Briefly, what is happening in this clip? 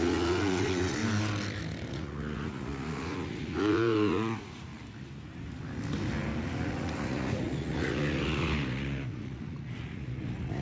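MX2 motocross bikes running around a dirt track, several engines revving up and down in pitch as riders accelerate over the bumps.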